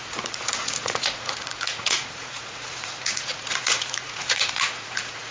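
A Milka Oreo chocolate bar's wrapper being torn open and unwrapped by hand, with irregular crinkling and sharp crackles in clusters and a brief lull about halfway through.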